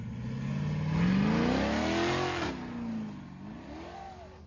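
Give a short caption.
Square-body pickup truck's engine accelerating hard away.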